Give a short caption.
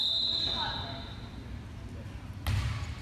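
Volleyball being played in a gym: the ball is struck with two sharp smacks, players shout over each other, and three brief shrill high-pitched sounds ring out over the hall's echo.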